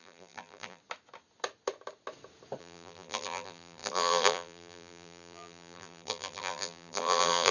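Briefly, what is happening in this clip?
Rotary phone dial clicking as it is turned and released, with a short DTMF tone after each dialled digit from an Arduino pulse-to-tone converter.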